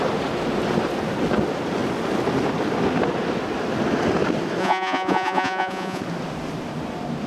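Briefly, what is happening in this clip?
Boats running fast through rough inlet water: a steady rush of spray, wind and outboard engines.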